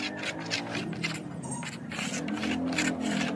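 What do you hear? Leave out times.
Wood glue being spread across a pine board with a flat scraper.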